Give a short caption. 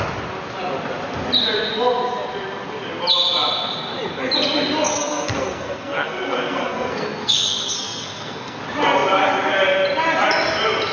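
Basketball game on a hardwood gym floor: a ball dribbling and bouncing, sneakers squeaking, and players and onlookers calling out, with the echo of a large gym.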